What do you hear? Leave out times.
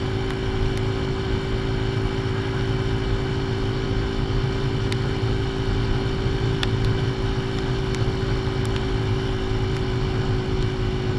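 AJS Tempest Scrambler's single-cylinder engine running at a steady cruising speed, its note holding level, with constant wind rush.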